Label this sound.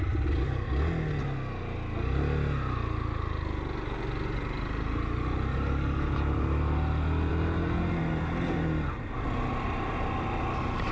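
motorcycle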